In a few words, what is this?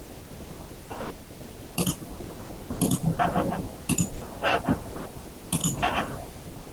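computer mouse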